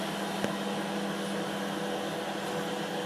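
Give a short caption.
Steady hiss of a gas stove burner heating a covered aluminium pot of steaming chicken, with a constant low hum underneath.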